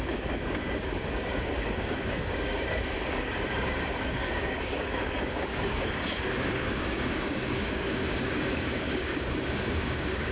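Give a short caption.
A long freight train of covered hoppers, tank cars and open hoppers rolling past close by, its steel wheels making a steady, loud rumble on the rails.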